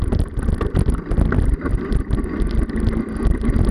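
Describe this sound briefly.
Bicycle riding off and rolling along a paved path, heard through a handlebar-mounted camera.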